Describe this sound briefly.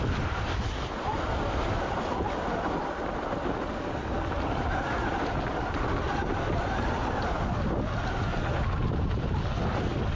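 Wind buffeting a GoPro's microphone: a loud, steady low rumble.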